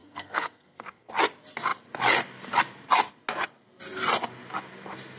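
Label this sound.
spoon stirring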